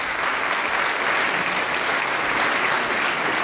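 Congregation applauding steadily, many hands clapping together.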